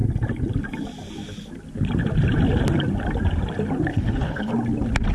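Scuba diver's exhaled bubbles gurgling and rushing past an underwater camera housing, loud and low-pitched, in two long exhalations with a short lull about two seconds in.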